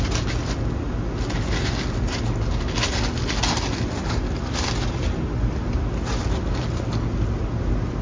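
Dry uncooked elbow macaroni rustling and clattering irregularly as two ferrets burrow and scramble through it in a plastic bin.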